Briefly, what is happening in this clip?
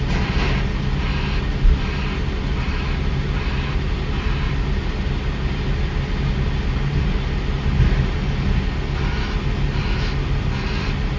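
Heavy diesel earthmoving machinery running with a steady low rumble, as a Komatsu WA600 wheel loader works a rock pile.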